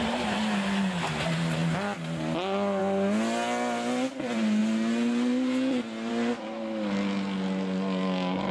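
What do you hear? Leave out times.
Rally cars driven flat out on a tarmac stage: a BMW 3 Series rally car's engine revs hard, its pitch climbing through each gear and dropping on the lift-offs and braking.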